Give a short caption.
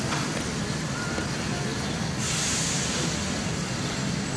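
Steady street traffic noise.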